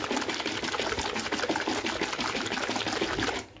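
Thick curd knocking and sloshing inside a tightly lidded plastic container shaken hard by hand, a fast steady rattle that stops shortly before the end. The shaking churns the curd into buttermilk.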